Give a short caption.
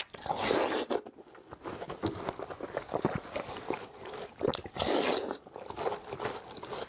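Close-miked eating of yellow-rinded half-moon (bandal) watermelon.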